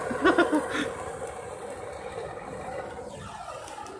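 Handheld propane torch burning with a steady hiss. A short voice sound comes about half a second in, and a falling tone near the end.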